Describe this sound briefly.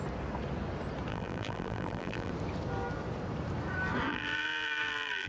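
Wind noise with a few faint high chirps.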